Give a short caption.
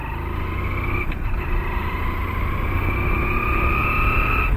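Hero Splendor 100 cc single-cylinder motorcycle running under way, with a low rumble and a whine that rises steadily in pitch as the bike picks up speed.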